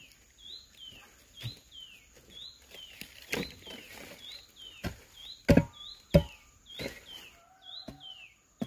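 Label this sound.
hoe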